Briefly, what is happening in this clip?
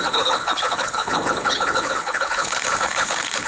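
Chukar partridge calling.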